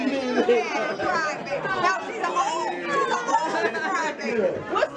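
A crowd of people talking at once, many voices overlapping in a steady chatter.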